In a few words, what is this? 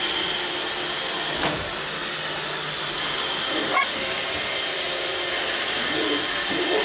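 dog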